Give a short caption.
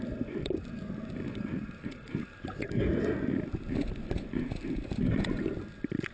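Muffled water sloshing and swishing heard underwater through a camera housing.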